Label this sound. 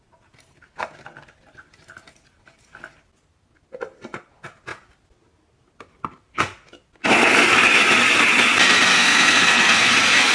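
food chopper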